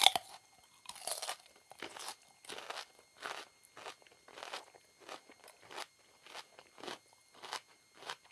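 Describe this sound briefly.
Raw cucumber being bitten and chewed close to the microphone.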